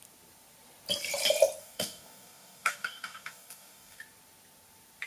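Cloudy apple juice poured from a small glass bottle into a steel bar jigger. A brief pour about a second in is followed by a few light clinks of glass and metal.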